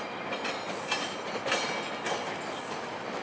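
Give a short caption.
Bilevel passenger coaches of a departing GO Transit train rolling slowly past, their steel wheels clacking irregularly over the station's switches and crossings. Short high wheel squeals come and go.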